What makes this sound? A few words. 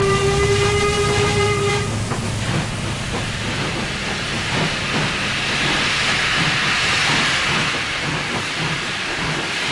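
steam whistle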